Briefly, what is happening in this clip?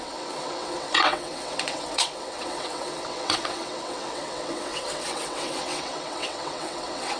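Kitchen knife knocking and clicking on a plastic cutting board while a whole raw chicken is cut into pieces.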